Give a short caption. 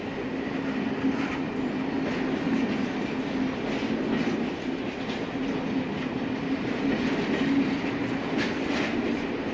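Added sound of a passenger train rolling past.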